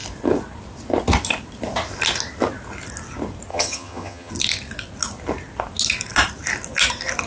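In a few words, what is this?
clay chewing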